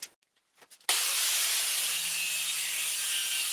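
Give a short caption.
Angle grinder with a cut-off disc cutting the sheet steel of an ammo can. The motor's whine and the hiss of the cut run steadily.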